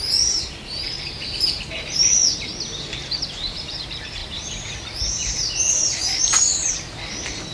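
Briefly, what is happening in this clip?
Small birds chirping busily outdoors.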